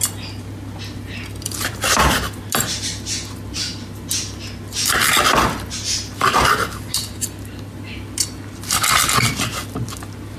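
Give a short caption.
Kitchen knife cutting a roasted chicken fillet on a wooden cutting board, the meat held with a fork: irregular scrapes and knocks of the blade on the wood, with light metal clinks of cutlery.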